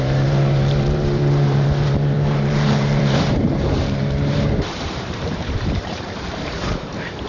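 A small boat's engine runs steadily, then cuts off abruptly about four and a half seconds in, leaving wind and water noise.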